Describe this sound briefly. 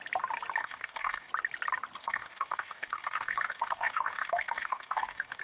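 Water babbling in a small stream or trickle: a dense, irregular patter of little splashes and drips at a steady level.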